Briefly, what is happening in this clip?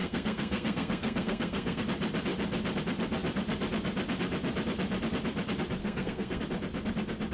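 GWR 5521 (running as L.150), a small prairie tank engine, working hard as a banker.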